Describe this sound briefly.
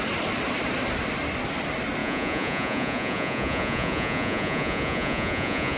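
Storm wind gusting through trees with heavy rain falling on the foliage.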